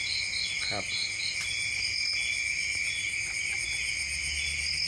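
Night-time insect chorus: a steady high cricket trill, with a second insect chirping about three times a second that stops about one and a half seconds in. A single spoken word comes about a second in.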